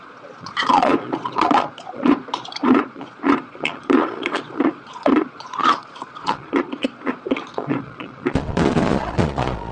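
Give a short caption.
Close-miked eating: repeated bites and chewing of a soft white sweet.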